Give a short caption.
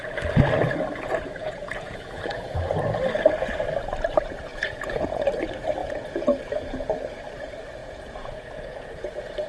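Muffled underwater sound of pool water heard through a submerged camera: a steady gurgling wash.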